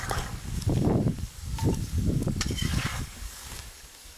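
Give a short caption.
Young potato wedges frying in hot oil in a kazan: a steady sizzle.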